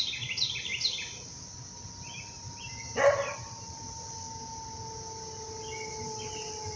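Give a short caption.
Birds singing in series of quick falling chirps.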